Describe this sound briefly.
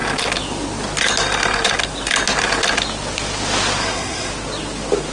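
A rotary-dial telephone being dialled, digit after digit. Each digit is a scrape of the finger dial being wound round.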